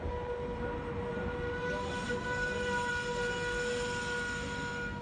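Brakes of a double-deck electric passenger train squealing as it slows to a stop at the platform: a steady high-pitched squeal on several tones at once, growing louder about two seconds in and dying away near the end, over the rumble of the train.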